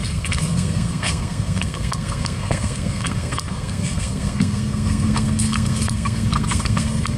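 Outdoor ambience: a low rumble with scattered sharp clicks and ticks, and a steady low hum that starts about four and a half seconds in.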